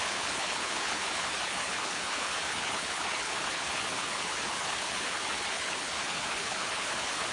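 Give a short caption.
Steady rain falling on leafy garden vines, an even hiss with no single drops standing out and no thunder.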